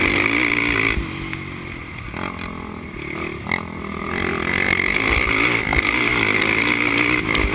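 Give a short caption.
Honda TRX450R quad's single-cylinder four-stroke engine under hard riding, revving up and easing off in turn, heard from onboard the quad.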